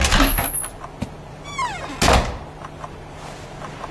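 A door being slid and shut: a thump just after the start and a louder thunk about two seconds later, with a short falling squeak between them.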